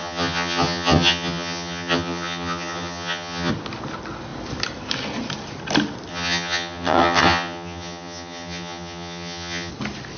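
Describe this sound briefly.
A cloth wiping and rubbing over the plastic body of a handheld megaphone, with rustling of the cloth and gloved hands. A few sharp knocks as the megaphone is handled and set down.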